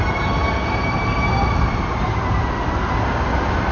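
Steady low rumble of idling vehicle engines, with a faint high whine held throughout that wavers slightly in pitch.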